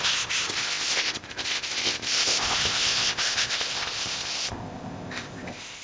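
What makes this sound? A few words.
hand rubbing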